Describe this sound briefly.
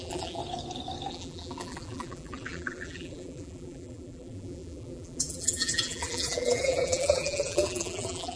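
Golden latte poured from a glass measuring cup into a glass bottle, the pitch of the pour rising steadily as the bottle fills.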